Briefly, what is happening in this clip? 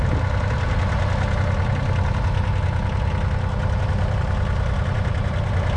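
Massey Ferguson 1010 compact tractor's three-cylinder diesel engine running steadily under load, pulling a single-furrow trailed plough through the soil.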